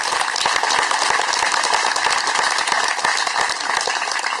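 Audience applause: many hands clapping in a dense patter that eases a little near the end.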